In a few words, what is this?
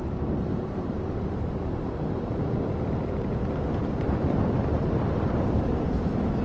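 scooter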